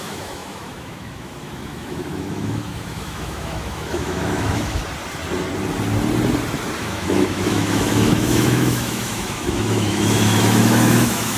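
Heavy dump truck's engine running under power, growing steadily louder as the truck approaches, over background road traffic.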